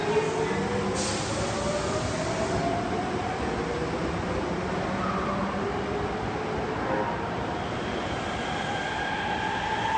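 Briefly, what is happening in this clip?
Osaka subway 66 series electric train running through the station with steady rail rumble, its traction-motor whine climbing slowly in pitch as it gathers speed.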